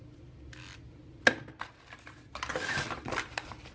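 Small plastic and metal items being handled and set down in an open suitcase: a sharp click about one and a half seconds in, a rustle around three seconds, and another click near the end.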